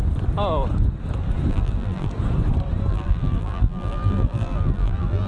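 A horse galloping on turf, its hoofbeats under heavy wind buffeting on a helmet-mounted microphone. A voice calls out briefly with a falling pitch about half a second in, and a voice carries on through the second half.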